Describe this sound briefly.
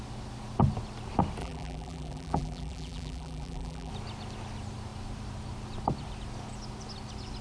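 A handful of sharp, isolated knocks and clicks from fishing tackle being handled in a plastic kayak.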